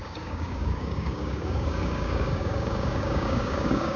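Motorcycle running at road speed, heard from on the bike, with wind rumble on the microphone.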